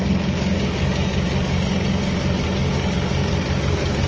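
Citroën DS ID19 four-cylinder engine, fitted in a Citroën Traction Avant 11BL, idling steadily and smoothly.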